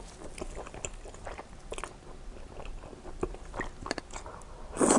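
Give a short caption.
Close-miked chewing of thick Chinese glass noodles, with many small wet mouth clicks, broken by about five louder slurps as the noodles are drawn in.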